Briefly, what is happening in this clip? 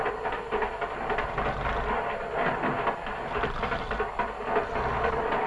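Passenger train running: a steady rumble with rapid clickety-clack of the wheels over the rail joints.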